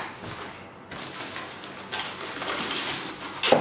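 Unpacking noises: a plastic-wrapped electric contact grill and its expanded-polystyrene packing blocks being handled, with rustling and scraping, then a louder knock near the end.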